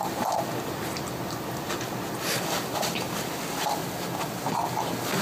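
Puppy mouthing and nudging a rubber Kong toy stuffed with kibble, working to get the food out: a faint, irregular scatter of soft clicks and scrapes.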